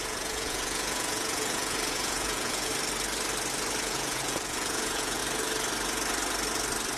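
A steady mechanical running noise that fades out near the end.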